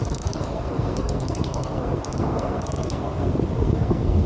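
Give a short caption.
Rotating bezel of a Winner W042602 automatic dive watch being turned by hand, giving faint, rapid runs of small detent clicks in several short bursts with pauses between them.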